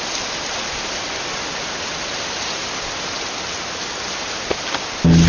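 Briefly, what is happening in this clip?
Hands scraping and rummaging through loose soil among grass and leaves, soft and intermittent over a steady outdoor background.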